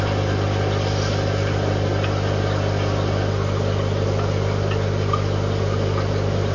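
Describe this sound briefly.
Steady low electric hum of an aquarium air pump running.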